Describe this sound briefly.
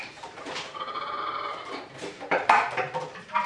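Bass clarinet played solo as a broken string of sharp, sudden attacks and short low notes.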